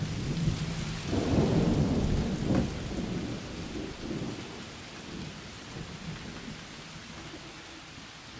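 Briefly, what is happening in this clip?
Thunder rumbling over heavy rain.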